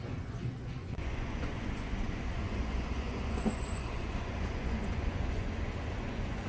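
Steady city street traffic noise from passing cars and other vehicles, starting about half a second in after a short stretch of quieter shop ambience, with a brief dropout near the end.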